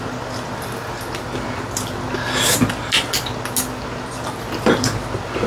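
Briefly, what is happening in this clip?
Chopsticks clicking and tapping against ceramic bowls at irregular intervals, with the chewing and mouth sounds of two people eating braised chicken and glass noodles.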